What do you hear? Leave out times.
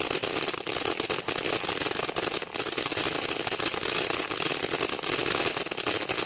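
Sky Painter JL1953F Magic Show ground firework fountain spraying sparks with a steady hiss.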